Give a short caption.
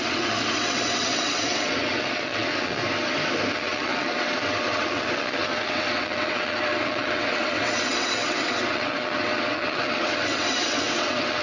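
Meat band saw running steadily, its blade cutting through a frozen fish into steaks, with a sharper hissing rasp each time a slice is cut, several times at irregular intervals.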